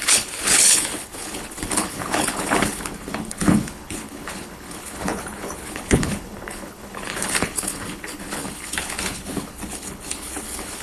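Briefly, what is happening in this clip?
Plastic packaging and a foil-lined insulated delivery backpack crinkling and rustling as they are handled and unfolded, with a few sharp knocks.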